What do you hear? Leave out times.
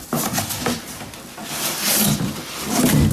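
Handling noise from a large cardboard box being opened and unpacked: irregular thumps, knocks and scrapes of cardboard.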